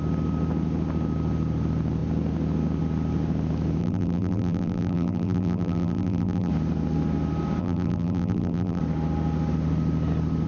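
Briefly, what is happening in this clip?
Fishing charter boat's engine running steadily under way: a constant low drone with a faint steady higher whine, mixed with the rush of the wake.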